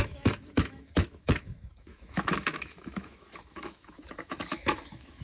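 Footsteps while walking: a run of sharp thuds about three a second, then softer rustling and handling noise.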